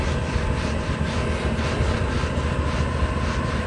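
Foam applicator pad rubbed back and forth over textured plastic bumper trim, a faint repeated swishing over a low steady background hum.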